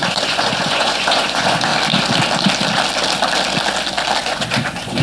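Small congregation applauding, a light patter of many handclaps that dies away near the end.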